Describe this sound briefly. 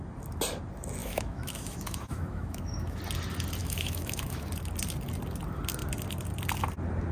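Water-bead-filled squishy toy being cut open with a knife and its gel beads squished and spilling out by hand: a run of short crunchy clicks and squelches over a low steady hum.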